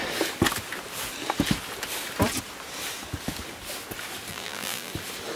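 Footsteps on stone steps and a stone path: irregular scuffs and taps, louder in the first half.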